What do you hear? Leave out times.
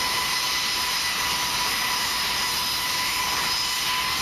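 Twin-engine jet airliner's engines spooling up to takeoff thrust.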